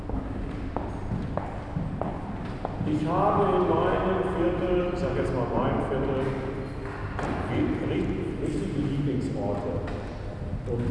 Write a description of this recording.
At the end of a guide tour to special places around the “Marienhospital”, Werner Reumke leads us to one of his favorite places in the Martin-Luther-Viertel, the chapel of the Hospital… he often comes here early in the morning, he says, musing over the fantastic colored light reflexes through the windows… Am Ende einer Führung zu besonderen Orten um das Marienhospital führt uns Werner Reumke an einen seiner Lieblingsorte im Martin-Luther-Viertel, die Kapelle des Krankenhauses…